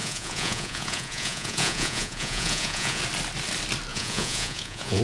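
Black plastic mailer bag crinkling and rustling in irregular bursts as hands tear it open.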